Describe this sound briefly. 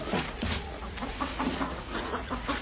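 Hens clucking faintly, with scattered small clicks and rustles.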